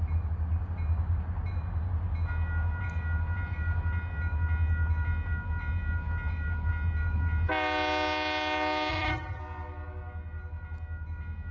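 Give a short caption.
Union Pacific diesel locomotive's air horn sounding the grade-crossing signal.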